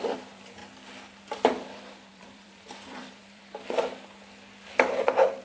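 Wooden spatula stirring fried chicken pieces through thick masala in a pot: irregular scrapes and knocks against the pot, busiest about four and a half seconds in, over a faint steady low hum.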